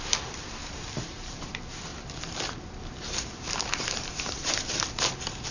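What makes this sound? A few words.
rustling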